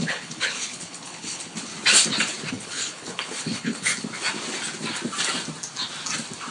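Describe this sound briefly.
Small dogs play-fighting, panting and scuffling, with many short, sharp sounds scattered throughout.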